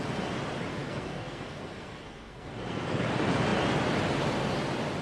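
Sea surf mixed with wind on the microphone: a steady rushing noise that swells louder about three seconds in.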